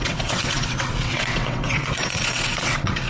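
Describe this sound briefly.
Small plastic packet being handled and opened by hand: a scattered run of light clicks, crinkles and rustles.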